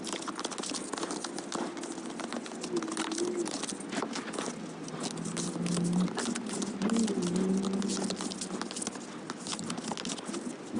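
Glossy photocards handled and sorted by hand: faint, irregular clicks and slides as cards are pulled from one stack and tapped onto another.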